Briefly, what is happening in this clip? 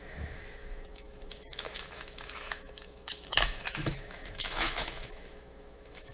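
Wrapper of a 2020 Topps Series 1 baseball card pack crinkling and tearing open.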